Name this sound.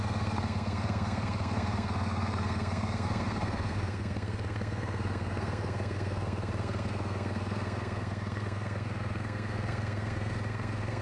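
traffic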